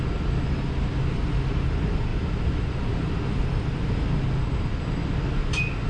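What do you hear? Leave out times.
Diesel railcar running, a steady engine drone over the rumble of wheels on rails.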